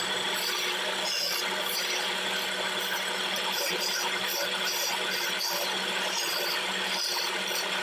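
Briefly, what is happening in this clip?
Wood lathe running with a steady hum while a hand-held turning chisel cuts a spinning teak chair leg: a continuous scraping of the blade on the wood, dotted with many short ticks.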